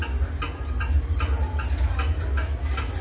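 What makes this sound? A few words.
clock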